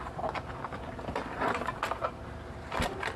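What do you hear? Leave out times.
Scattered clicks and light knocks as the sheet-steel case of an ATX computer power supply and its bundled wiring are handled and pulled at, trying to work the case halves apart.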